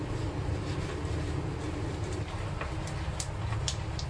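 Steady low rumble, with a sharp knock right at the start and a few faint light clicks between about two and four seconds in.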